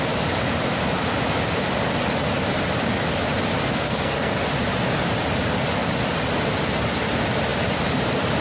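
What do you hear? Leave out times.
Whitewater creek rushing over rocks in a steady, even wash of water noise.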